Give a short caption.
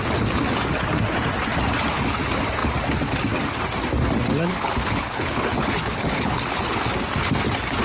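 Steady water splashing and churning as milkfish thrash in a seine net hauled through shallow pond water, with many small splashes throughout.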